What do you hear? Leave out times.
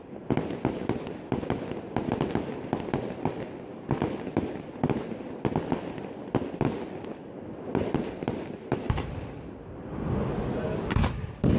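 Fireworks display.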